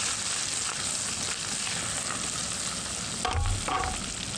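Fish pan-searing in garlic-basil butter and oil: a steady sizzle as the skillet is swirled over a camp gas stove. About three and a half seconds in comes a single sharp metal clack, with a brief ring, as the pan is set back down on the burner's grate.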